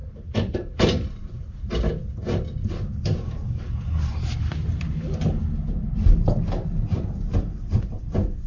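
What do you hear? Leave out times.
Repeated clicks, knocks and light scrapes of a sheet-metal breaker panel cover being handled and fastened back on, over a low steady hum.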